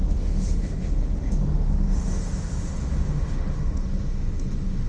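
Steady low rumble of a car driving along a city street, engine and road noise heard from inside the cabin.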